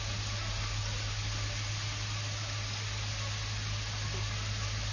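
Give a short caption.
Diced smoked bacon sizzling steadily in oil in a frying pan, over a constant low hum.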